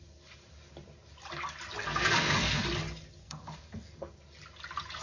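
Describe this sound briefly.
Two large water-soaked sponges squeezed and wrung by hand over a stainless steel sink.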